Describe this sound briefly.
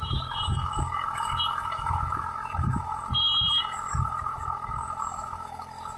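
Distant tractor engine running steadily while it works a flooded paddy field, with low thumps of wind buffeting the microphone several times.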